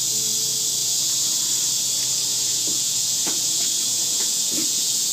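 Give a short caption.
Steady high-pitched hiss of an outdoor insect chorus.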